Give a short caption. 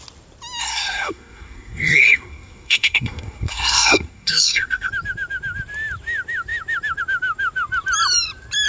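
Parrot calling: a string of sharp, falling screeches and whistles, with fast runs of short repeated chirps in between.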